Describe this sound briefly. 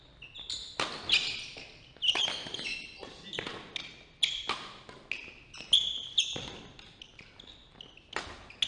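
Badminton doubles rally.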